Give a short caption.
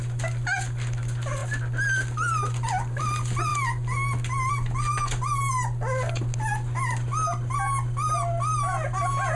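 Three-week-old Australian Shepherd puppies whimpering and squealing.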